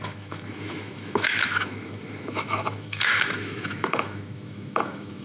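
A small spatula dabbing and scraping two-component adhesive into a fleece patch on the back of a plastic bumper: a string of short, sharp scrapes and clicks, about eight in all, over a faint low hum.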